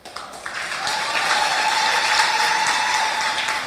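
Audience applauding, building over the first second, holding steady and dying away near the end, with a thin steady tone running through the middle of it.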